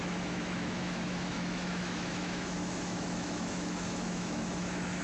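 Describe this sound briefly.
Plastic film washing and recycling line running: electric-motor-driven conveyors, washers and crusher making a steady, loud machine noise with a constant hum.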